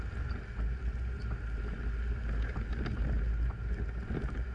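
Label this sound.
4x4 vehicle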